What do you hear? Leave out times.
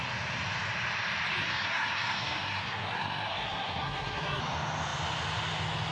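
Jet engines of a Boeing 737-800 (CFM56-7B turbofans) running at taxi power as the airliner taxies past close by: a steady loud rushing noise with a low hum underneath.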